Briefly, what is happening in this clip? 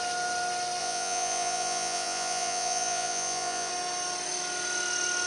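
Electric RC helicopter (Align T-Rex 500 under an EC135 scale body with a four-blade rotor head) spooling up.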